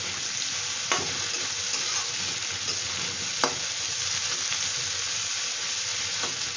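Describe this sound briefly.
Diced vegetables sizzling in oil in a kadai, stirred with a metal spatula that scrapes and clinks against the pan now and then.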